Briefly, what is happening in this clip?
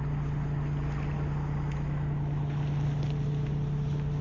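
Fishing boat's engine running with a low rumble.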